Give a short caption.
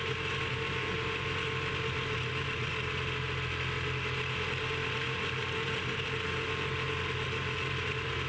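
Small racing car's engine heard onboard, running at steady, nearly constant revs under way, with a steady buzzing note that hardly changes, mixed with wind and road noise.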